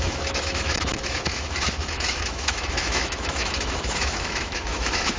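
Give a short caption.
Airbus A330 rolling out on the runway after touchdown, heard in the cockpit: a steady low rumble of wheels and engines, with frequent small knocks and rattles.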